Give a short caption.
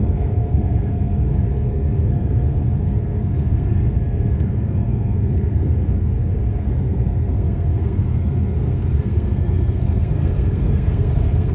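Boeing 787's jet engines heard from inside the cabin spooling up to takeoff thrust.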